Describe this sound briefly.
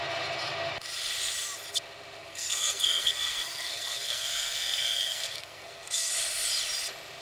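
Band saw running with a steady motor hum.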